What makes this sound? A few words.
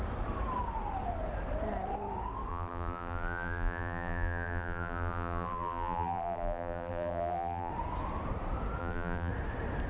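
siren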